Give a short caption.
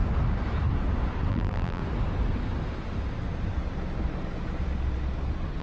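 Wind rumbling on the microphone of a camera moving along a street.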